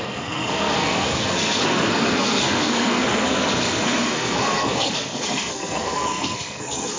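Odakyu Line electric commuter train passing close by at speed, a loud steady rush of wheels on rail. A steady whining tone joins in during the second half.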